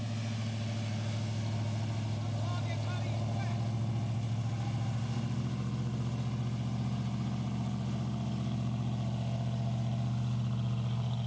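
Engine of a full-track swamp buggy running as the buggy drives, a steady low drone that stays even throughout.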